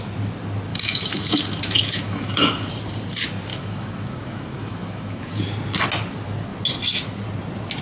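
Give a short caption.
A metal spoon scooping thick yogurt into a ceramic bowl.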